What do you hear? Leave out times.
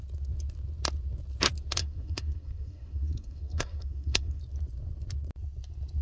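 Wood fire in a stone fireplace crackling, with sharp pops at irregular intervals.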